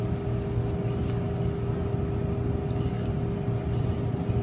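Steady low mechanical hum of a restaurant's machinery, with a faint steady tone over it and a few faint clicks.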